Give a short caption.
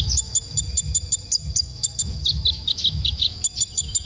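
Sunbird singing: a run of fast, high twittering trills.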